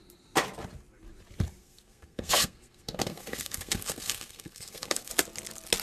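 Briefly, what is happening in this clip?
Trading cards and foil pack wrappers being handled: cards shuffled and flicked, wrappers crinkled and torn, and the cardboard box handled. It makes an uneven run of rustles, rips and light clicks.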